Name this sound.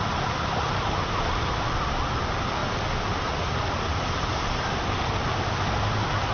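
siren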